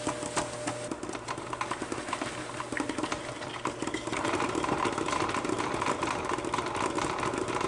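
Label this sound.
stand mixer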